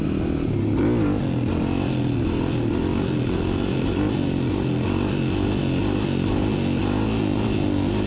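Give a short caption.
Thumpstar 140 pit bike's single-cylinder four-stroke engine running under way.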